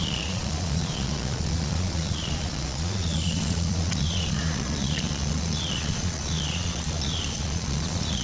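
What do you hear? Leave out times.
A small animal calling.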